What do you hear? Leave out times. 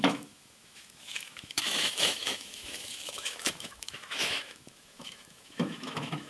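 Metal shovel scraping and clinking in short, irregular strokes, working at the fire around the cooking tin.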